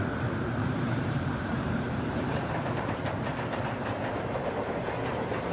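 Steam-hauled passenger train crossing a railway bridge: a steady, loud rumble of the locomotive and coaches, with faint wheel clicks over the rail joints from about halfway in.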